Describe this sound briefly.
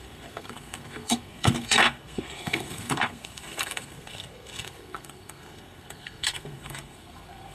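Small metallic clicks, clinks and scraping from a screwdriver turning screws in a rusty die-cast model car body and from the body being handled.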